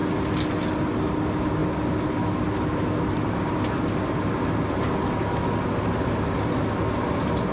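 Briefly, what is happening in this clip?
2002 Bandit Beast 3680 horizontal grinder running, its diesel engine and grinding drum making a loud, steady machine noise with a constant droning hum.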